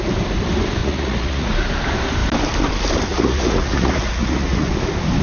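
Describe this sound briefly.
Steady wind buffeting the microphone of a board-mounted camera, over the rushing and splashing of water as a paddleboard rides a breaking wave.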